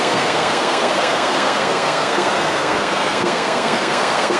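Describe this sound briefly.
Steady rushing of the Little Firehole River, with a few soft low bumps.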